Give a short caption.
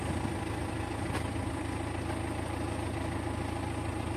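Boom truck's engine idling steadily, an even low hum that keeps the lift running while the crew works aloft.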